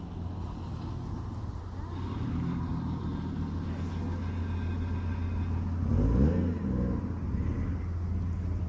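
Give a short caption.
Calico cats purring close to the microphone.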